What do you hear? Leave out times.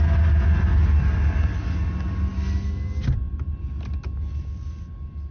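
Freight train of oil tank cars rolling past, heard from inside a car.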